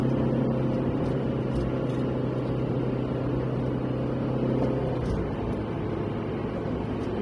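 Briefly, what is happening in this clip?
A car's engine hum and tyre and road noise, heard from inside the cabin while it drives at road speed.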